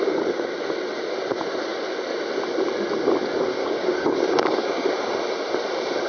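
Water rushing along a water slide tube under a sliding rider: a steady rushing hiss.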